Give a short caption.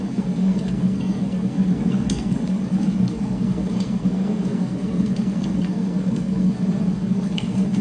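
Steady low rumbling drone of an ambient background soundtrack, unchanging throughout, with faint scattered ticks over it.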